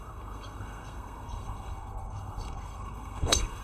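A golf iron strikes a teed ball in a full swing: one sharp crack about three and a half seconds in, with a fainter tick just after. Before it there is only a low, steady outdoor background.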